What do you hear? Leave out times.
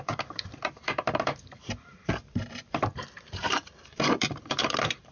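Makeup compacts, palettes and mirrors being picked up and set down on a wooden desk: irregular clusters of clicks, taps and knocks as the items are put away.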